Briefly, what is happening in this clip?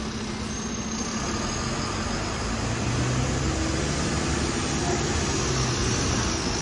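Hong Kong double-decker tram running along the street, heard from on board.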